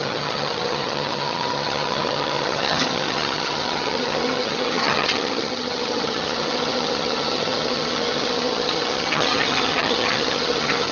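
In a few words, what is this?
excavator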